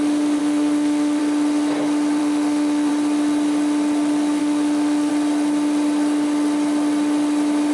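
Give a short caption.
Jaroma DSMC 60 thickness planer starting up and running empty.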